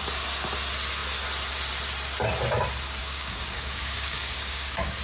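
Chicken and its cooking liquid sizzling steadily in a hot skillet of vegetables, with a few short knocks of a silicone spatula against the pan and container about halfway through and again near the end.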